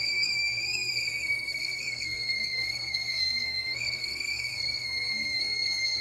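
Stovetop whistling kettle at the boil, its spout whistle sounding one steady high-pitched tone that wavers slightly, with a small step in pitch about halfway through.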